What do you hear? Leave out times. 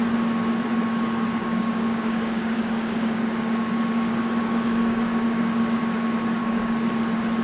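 TIG welding arc from a Lincoln Square Wave TIG 200, burning continuously as filler rod is added to build up metal: a steady buzz with a hiss over it.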